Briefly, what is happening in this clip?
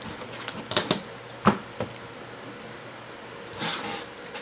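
Scattered sharp clicks and short rustles of trading cards and a hard plastic card holder being handled on a table.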